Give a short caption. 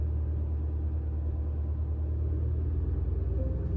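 Inside a diesel transit bus.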